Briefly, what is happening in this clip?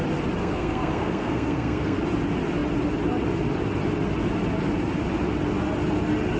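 Steady, loud drone of machinery running in an underground hydroelectric powerhouse: an even rush with a constant low hum.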